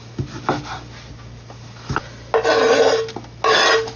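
A knife tapping lightly on a wooden cutting board as green olives are sliced, with one sharper knock about halfway. Then two rasping scrapes follow as the sliced olives are scraped off the wooden board into a bowl.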